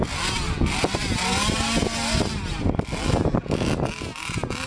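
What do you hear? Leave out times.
Engine of a radio-controlled speedboat running at speed, its pitch rising and falling repeatedly as the boat runs and turns across the water, with wind buffeting the microphone.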